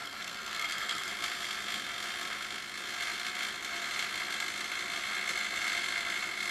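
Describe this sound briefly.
Arc welding on steel.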